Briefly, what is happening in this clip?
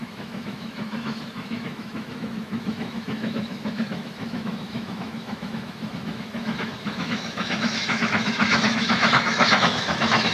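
BR Standard Class 9F 2-10-0 steam locomotive passing with a train of coaches: its exhaust and running grow louder as it approaches, stay loud as it goes by.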